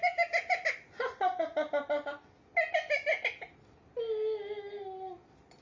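Rose-ringed parakeet calling into a steel tumbler: three quick runs of rapid, giggle-like chattering notes, then one long call that falls slightly in pitch.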